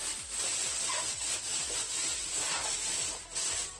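Thin clear plastic bag crinkling and rustling in irregular bursts as a child's sneaker is pushed into it and the bag is gathered around it by hand.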